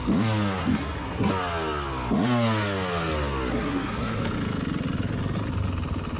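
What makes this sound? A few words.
dirt bike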